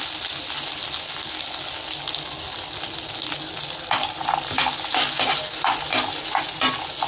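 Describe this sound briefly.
Cashews and almonds frying in ghee in a pan. A steady sizzle fades away.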